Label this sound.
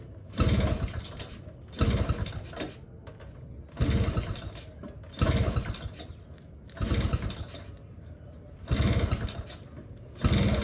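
motorcycle engine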